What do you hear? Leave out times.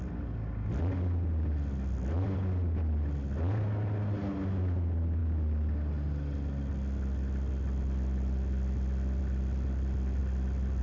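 Rally car's engine idling at the stage start.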